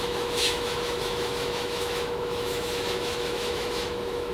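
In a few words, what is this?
rubbing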